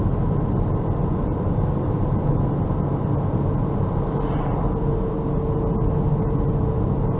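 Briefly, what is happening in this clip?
Steady road and tyre noise from a car driving on a snow-covered road, heard from inside the cabin.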